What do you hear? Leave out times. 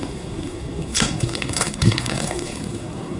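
Fingers pressing and squishing wet, grainy jelly slime in a glass bowl, giving scattered sharp wet pops and clicks, with a steady low hum underneath.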